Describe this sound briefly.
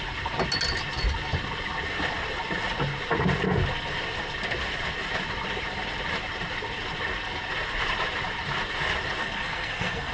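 Water sloshing and gurgling around a drifting fishing boat, with scattered sharp knocks and clunks on deck.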